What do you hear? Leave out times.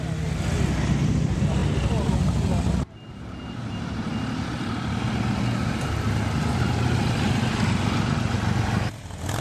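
Harley-Davidson V-twin motorcycle engines running in a low, dense rumble.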